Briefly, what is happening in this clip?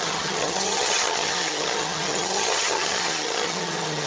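Mercedes-Benz W196 Grand Prix car's 2.5-litre straight-eight engine being warmed up.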